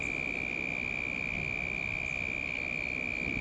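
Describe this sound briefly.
An insect trilling steadily on one unbroken high pitch, over a low background rumble.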